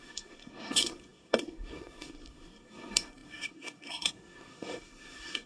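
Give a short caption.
Handling noises of a glass sake bottle: scattered light knocks, scrapes and cloth rustling as its wrapping is pulled off.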